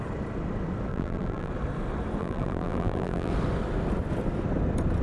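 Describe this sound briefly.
Honda scooter being ridden along a road.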